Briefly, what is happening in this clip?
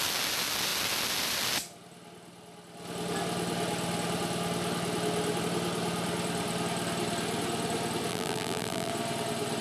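Compressed air hisses loudly out of the hose of a Meiji 2 HP air compressor.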